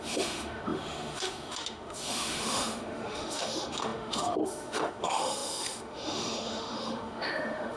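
Snowmobile drive belt being worked by hand onto the secondary clutch: irregular clicks and knocks of the cogged rubber belt and the metal clutch sheaves, with soft scuffing in between.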